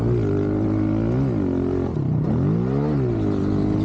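Honda CRF125 pit bike's single-cylinder four-stroke engine heard from the rider's helmet, revving up and dropping back twice as he rides the dirt track: the pitch climbs to a peak about a second in, falls away sharply, then climbs to a second peak about two and a half seconds in and falls again.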